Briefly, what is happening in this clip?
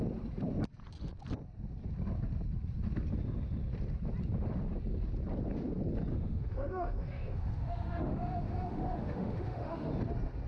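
Wind rushing over a helmet camera and tyres rattling over a dirt trail on a downhill mountain bike at race speed.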